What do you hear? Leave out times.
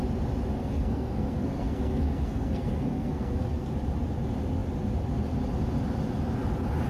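Steady engine and tyre noise heard from inside a vehicle's cabin while it drives at road speed.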